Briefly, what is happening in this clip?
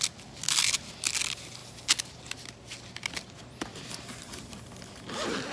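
Unpacking a portable power station and its fabric carry bag: about nine short, sharp ripping strokes in quick succession.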